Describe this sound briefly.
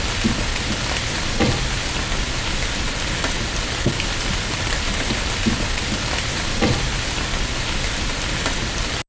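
Steady water noise with small scattered plops and splashes from the surface of a koi pond.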